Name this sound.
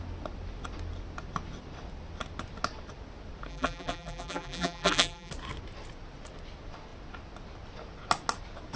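wire connector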